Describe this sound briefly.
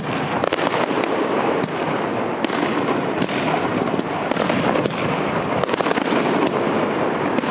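Aerial fireworks display: shells bursting one after another in quick succession, dense and continuous with no pause.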